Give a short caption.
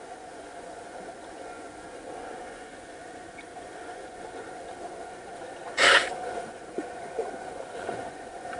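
Underwater ambience picked up by a camera in its waterproof housing.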